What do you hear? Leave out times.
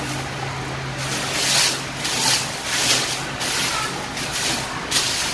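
A sheet of paper rustling and crackling in a series of short, irregular swishes as it is laid over a shirt and smoothed flat by hand, over a faint low steady hum.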